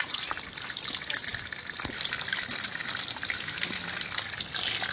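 Light trickling and dripping of water, with many small scattered wet clicks.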